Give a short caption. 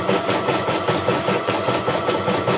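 CNY E960 computerized embroidery machine stitching out a pattern: a steady, fast, even rhythm of needle strokes.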